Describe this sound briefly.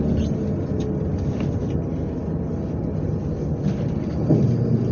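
MAZ-103 city bus heard from inside the cabin while under way.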